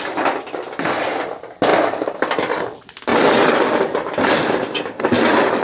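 Raw cashew nuts in their shells being stirred on a hot metal sheet over a barbecue fire: the shells rattle and scrape across the metal in three long loud stretches, with short breaks about one and a half and two and a half seconds in.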